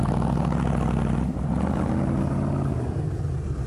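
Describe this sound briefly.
BRDM-2 armoured car's V8 petrol engine running hard under load as the vehicle tries to drive off from where it was stuck, the revs shifting a few times.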